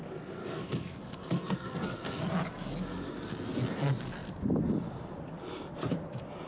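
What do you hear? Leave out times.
Inside a Chevrolet crossover's cabin: a steady low engine hum, with scattered short clicks and knocks of the car's controls and fittings being handled.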